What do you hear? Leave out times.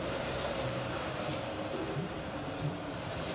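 Small stainless-steel automatic cracker-slicing machine running: its electric motor drives a spinning disc blade through a log of raw cracker dough, a steady mechanical running noise with a faint hum.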